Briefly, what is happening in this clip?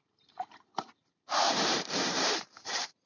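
Scraping and rustling of dry straw and grass being brushed and handled, in several short bursts.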